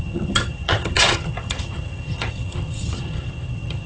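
Light metallic clinks and clicks from a hex key and the STEPCRAFT 2 CNC's gantry upright during roller-bearing adjustment: three sharp ones from about half a second to one and a half seconds in, then a few fainter ticks.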